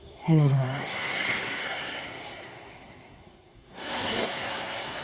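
A woman breathing deeply: a long audible exhale that opens with a short voiced sigh and fades out over a couple of seconds, then, about four seconds in, a deep inhale.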